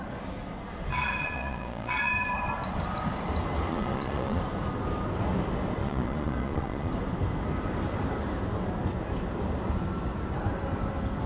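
Street tram sounding two short horn blasts about a second apart, then the steady rumble of the tram running past on its rails, with a thin high whine for a moment after the horn.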